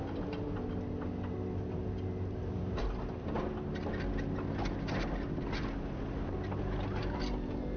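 Chevy pickup's engine running under load as its Fisher plow blade pushes heavy wet snow. Scrapes and sharp knocks from the blade and snow come mostly in the middle stretch.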